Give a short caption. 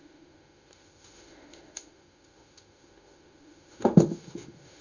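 Small plastic transforming-robot toy figures being handled.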